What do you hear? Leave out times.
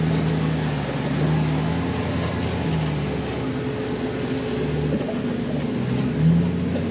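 Off-road buggy's engine running under load on a dirt track, its pitch rising and falling with the throttle.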